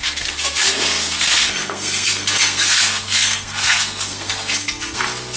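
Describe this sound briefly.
Inflated latex modelling balloons squeaking and rubbing against each other as they are twisted and pressed together by hand, in many short, irregular squeaks.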